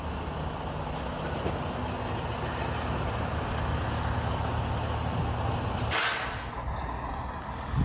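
Diesel engine of a Freightliner Cascadia semi tractor, running bobtail, rumbling steadily as it rolls slowly by. About six seconds in comes one sharp burst of air hiss that tails off quickly, typical of the truck's air brakes. A couple of low knocks follow near the end.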